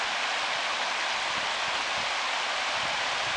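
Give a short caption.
A small rocky forest creek rushing over riffles and boulders: a steady, even hiss of running water.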